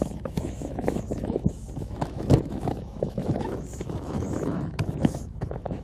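Deflated inflatable kayak hull being rolled up and pressed down by hand: the fabric rustles and scuffs, with irregular soft thumps as the remaining air is pushed out.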